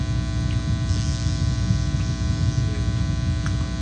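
Steady electrical mains hum and buzz in the sound system, with a low rumble underneath, in a pause between spoken phrases.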